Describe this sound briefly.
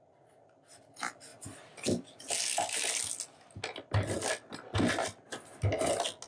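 Adhesive tape pulled off a handheld tape dispenser and torn off in repeated short rips, mixed with paper being handled and pressed down, with a couple of quiet pauses.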